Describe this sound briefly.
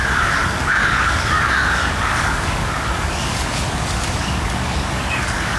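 Crows cawing again and again in short runs of calls, over a steady low rumble.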